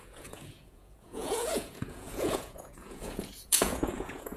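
Zipper on the main compartment of an Eiger Balance 2.0 backpack being pulled open in a few short strokes, the last one sharpest and loudest, about three-quarters of the way in.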